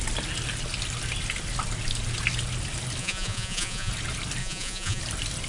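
Running water trickling steadily, with scattered small drips and a low steady hum underneath.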